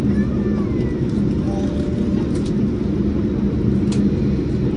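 Steady low rumble inside the cabin of a jet airliner taxiing, from the engines at idle and the aircraft rolling along, with a few faint clicks.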